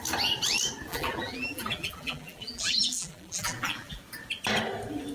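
European goldfinches twittering: quick chirps and short rising call notes. A single sharp knock comes about a second before the end.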